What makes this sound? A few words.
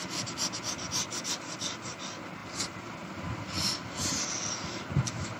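crayon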